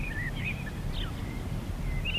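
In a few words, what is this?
bird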